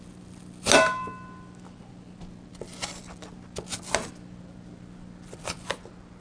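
Knife chopping apple slices on a ceramic plate: a sharp knock about a second in that sets the plate ringing briefly, then a few softer cuts and taps against the plate.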